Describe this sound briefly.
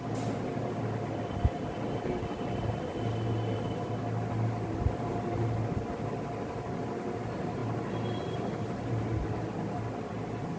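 Steady background hum and rumble with a constant mid-pitched drone, and a few faint short high tones scattered through it.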